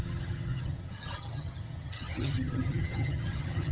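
Bus engine and road noise heard from on board: a low steady drone that drops away for about a second and a half in the middle, then comes back.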